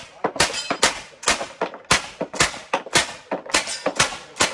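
Replica M1862 .58-calibre Gatling gun firing steadily as it is hand-cranked, about two shots a second, each a sharp crack with a short metallic ring.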